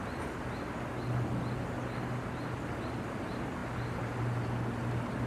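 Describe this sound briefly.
Wind blowing over the microphone as a steady rush.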